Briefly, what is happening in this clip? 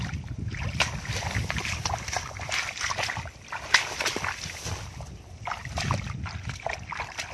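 Bare feet treading and stirring in soft mud and shallow water: irregular squelching and small splashes.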